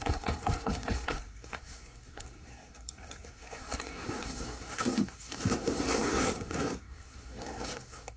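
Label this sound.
paper handling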